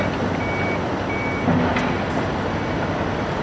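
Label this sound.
reversing alarm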